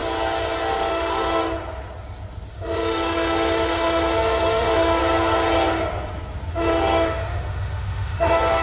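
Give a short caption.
Freight locomotive horn on a Norfolk Southern train sounds a series of blasts: two long, two short.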